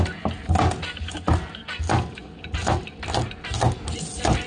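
Chef's knife chopping scallions on a plastic cutting board: a run of sharp knocks, about two a second, as the blade strikes the board.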